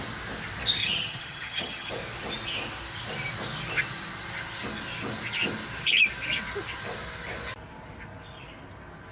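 Red-whiskered bulbuls in an aviary giving short, scattered calls, the loudest about six seconds in, over a steady hiss that cuts off suddenly about seven and a half seconds in.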